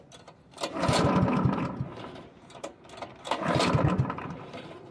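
Honda HR215 mower's single-cylinder engine being pull-started twice with the recoil starter, about a second in and again after about three and a half seconds. Each pull spins it over in a quick run of strokes that fades away without it keeping running: the engine won't start.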